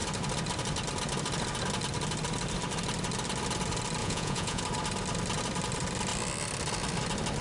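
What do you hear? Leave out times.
Many motor scooter engines idling together: a loud, steady mass of engine noise with no break.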